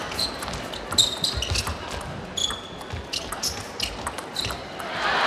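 Table tennis rally: the plastic ball clicking off the paddles and the table in quick, irregular succession, with short shoe squeaks on the court floor. Near the end a rush of noise swells and cuts off abruptly.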